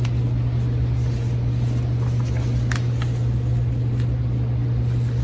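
Sheets of sublimation transfer paper being handled and laid onto can koozies on a heat press, giving a few faint ticks and light paper rustles over a steady low hum.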